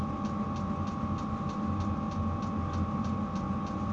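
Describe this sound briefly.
Diesel cabin heater running.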